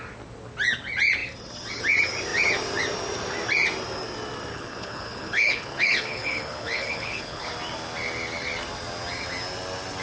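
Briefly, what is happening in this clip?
Small birds chirping again and again.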